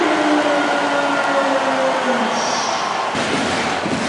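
Large arena crowd cheering, with many voices holding a long chanted note that drifts slowly down in pitch.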